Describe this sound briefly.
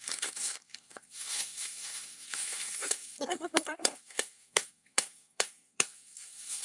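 A hooked machete hacks into the crown of a felled coconut palm while its fibrous frond sheaths are ripped away to reach the heart of palm.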